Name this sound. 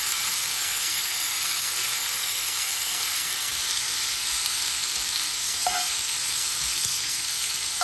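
frying bacon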